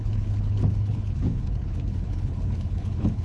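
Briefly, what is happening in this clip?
A car's engine and tyres on a wet road, heard from inside the cabin.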